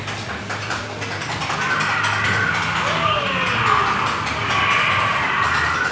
Temple of Doom, Berlin Alexanderplatz - Rollercoaster ride through the temple of doom at fun fair
A complete sound ride on a rollercoaster inside the temple of doom at the christmas market's fun fair. Creatures to scare visitors.
Recorded device: Sony PCM-D100, handheld, with windjammer. XY at 90°.
17 December 2015, 21:35